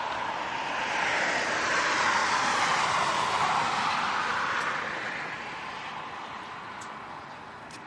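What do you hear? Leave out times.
A vehicle passing by.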